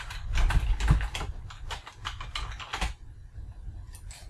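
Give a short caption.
Computer keyboard typing.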